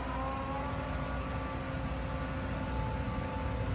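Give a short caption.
Pakistan Railways AGE-30 diesel locomotive approaching from a distance: a steady low rumble with a constant low hum. A few faint high tones come and go over it.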